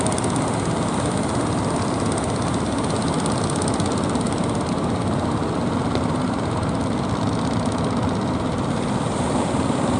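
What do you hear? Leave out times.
Steady rushing noise of wind and sea surf, heaviest in the low end, with no breaks.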